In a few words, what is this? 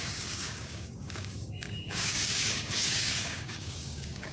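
sand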